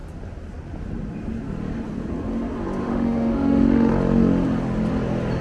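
A motor vehicle's engine passing close by: a low hum that swells to its loudest about three and a half seconds in and then fades, over a steady low rumble.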